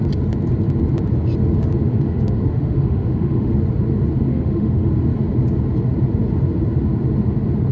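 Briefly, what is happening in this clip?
Steady airliner cabin noise in flight, heard from a window seat: the jet engines and the airflow over the fuselage make an even low rumble, with a faint tick or two.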